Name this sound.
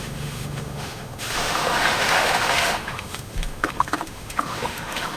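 water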